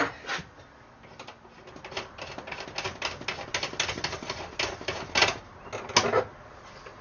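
Light metal clicking and tapping as the brass flare nut joining a copper gas line to a stove's gas valve is worked loose with a wrench and by hand. A couple of sharp clicks come first, then a dense run of small clicks starting about one and a half seconds in, with a few louder knocks near the end.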